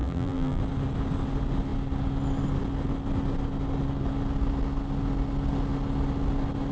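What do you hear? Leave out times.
Single-cylinder engine of a Bajaj Pulsar 135 LS running steadily at highway cruising speed, around 100 km/h, under a heavy, even rush of wind on the microphone.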